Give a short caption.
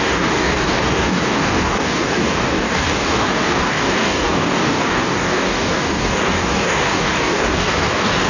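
Sea surf washing against a rocky shore, a steady rushing noise.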